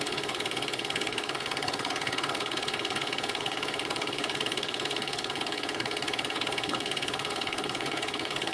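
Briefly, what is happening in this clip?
A steady mechanical whirring with a constant hum of several tones, unchanging throughout.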